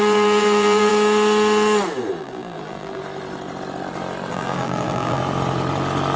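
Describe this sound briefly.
OS 25FX two-stroke glow engine on a model airplane, swinging a 9x6 propeller.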